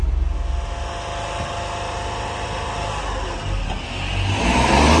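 Small engine of a 1992 Honda Acty kei truck running at idle with a steady low hum. About four and a half seconds in, the sound swells louder as the truck drives off, engine pulling and tyres on pavement.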